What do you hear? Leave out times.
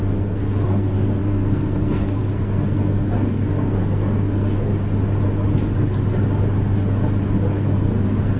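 Inside a moving passenger train's vestibule: the steady rumble of the wheels and running gear on the rails, with a low hum and occasional light clicks and rattles.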